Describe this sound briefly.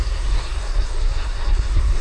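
Birds chirping over a low steady rumble.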